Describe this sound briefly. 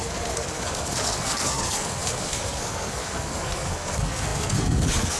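Footsteps swishing through grass as a person walks.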